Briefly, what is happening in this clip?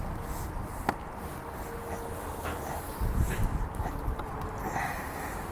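Wind rumbling in gusts on the microphone.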